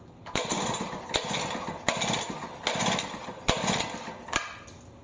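Jiffy ice auger's Tecumseh two-stroke engine being pull-started: several rasping yanks of the recoil starter from about half a second in, each with sharp clicks, the engine turning over but not catching. The engine is probably flooded.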